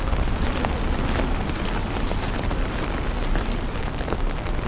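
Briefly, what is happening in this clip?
Steady rain falling on wet paving, thick with tiny close drop ticks, over a constant low rumble.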